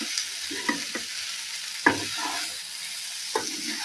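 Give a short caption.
Spatula stirring and scraping poha (flattened rice) around a frying pan over a steady frying sizzle.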